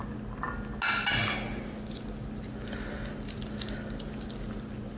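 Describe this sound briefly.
Stainless steel prep bowls clinking and ringing briefly as gloved fingers reach in for garlic cloves and jalapeño slices.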